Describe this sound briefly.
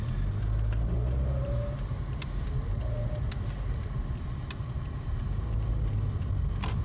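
Toyota car's engine and road rumble heard from inside the cabin as the car pulls away and drives on.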